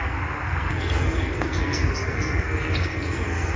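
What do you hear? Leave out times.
Small wild birds chirping and trilling in rapid runs of short high notes, over a steady low rumble.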